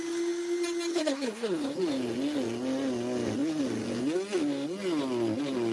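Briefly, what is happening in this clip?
Handheld electric trim router running while routing a groove in a wooden strip.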